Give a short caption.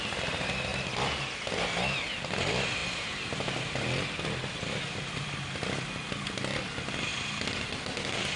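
Trials motorcycle engine running at low revs, the throttle opened and closed in short blips so the engine note keeps rising and falling, with sharp cracks and clatter mixed in as the bike works over rocks and roots.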